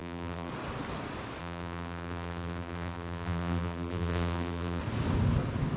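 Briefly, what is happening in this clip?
Sea waves washing with wind buffeting the microphone: a steady rush that swells a little now and then.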